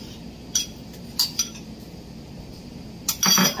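A spoon clinking against a small bowl as ingredients are tapped out of it into a wok: a few sharp, separate clinks in the first couple of seconds, then a louder clatter near the end.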